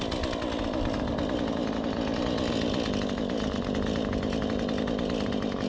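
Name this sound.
chainsaw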